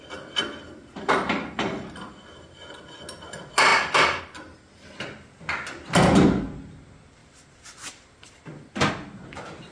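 Metal bar knocking and scraping against the car's steel tail panel as it is worked in through the taillight opening, in about five separate clunks; the loudest come about four and six seconds in.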